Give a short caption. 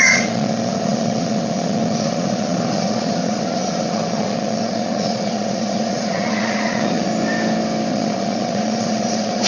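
Steady background hum with a few held low tones.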